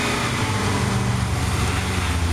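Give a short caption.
Mazda Miata's four-cylinder engine revving up and down over and over as the car struggles for grip on summer tires in snow.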